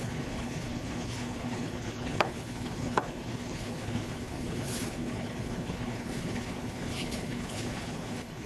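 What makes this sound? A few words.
room hum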